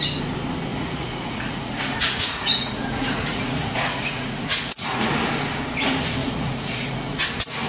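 Pneumatic clip gun firing clips into galvanized wire mesh to join battery-cage panels: a few sharp snaps, mostly in quick pairs, over a steady low hum.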